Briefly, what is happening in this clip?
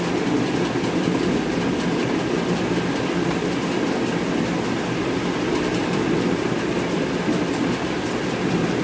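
Steady low rumbling noise that holds at an even level throughout.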